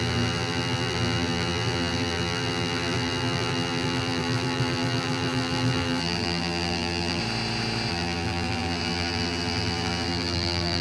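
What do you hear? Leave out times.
Multirotor's electric motors and propellers, recorded from the craft itself, whining steadily on several tones.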